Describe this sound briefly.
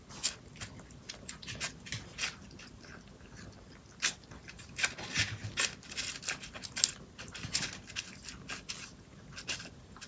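Two cats chewing and crunching their food.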